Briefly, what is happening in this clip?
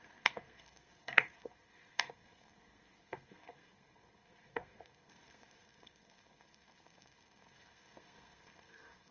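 Taro simmering in broth in an earthenware pot over charcoal.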